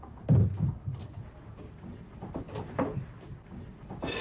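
Hurried footsteps and knocks on a wooden floor, then near the end an electric doorbell buzzer sounds loudly for less than a second.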